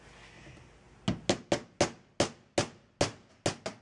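Ball-peen hammer tapping a pinion seal into a billet aluminium pinion bearing retainer for a Ford 9-inch third member, seating it flush. Light, sharp taps at about three or four a second, starting a little over a second in.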